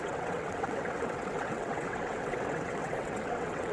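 Steady rush of a flowing stream, running water with no distinct events.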